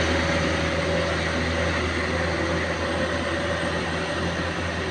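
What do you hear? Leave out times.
Light truck engine and tyres pulling away around a hairpin bend, the steady engine hum fading gradually as the truck moves off.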